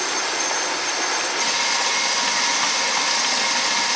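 A Primal RC 1/5-scale electric trail truck spinning its tires in a shallow creek, churning up a steady rush of water spray, with a faint high whine from its electric drive. The truck is stuck and straining against its winch line.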